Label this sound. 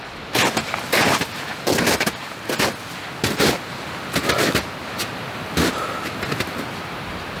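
footsteps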